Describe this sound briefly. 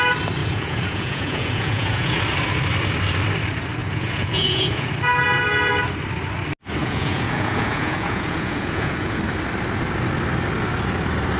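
Ride in an auto-rickshaw: its engine runs with a steady low drone under street traffic noise, and vehicle horns toot in short bursts several times.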